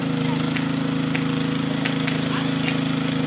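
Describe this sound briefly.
Engine-driven pump running steadily, feeding a fire hose sprayed onto smouldering rubbish.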